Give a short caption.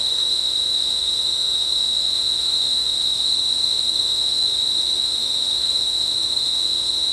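Crickets trilling, one steady, unbroken high-pitched tone that never pauses, over a faint hiss of field ambience.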